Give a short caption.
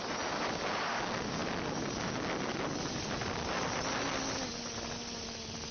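FPV quadcopter's electric motors and propellers running in flight, a loud continuous buzzing whine whose pitch and strength shift as the throttle changes, mixed with wind rushing over the onboard microphone.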